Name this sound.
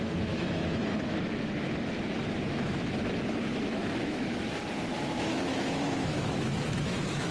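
motocross bikes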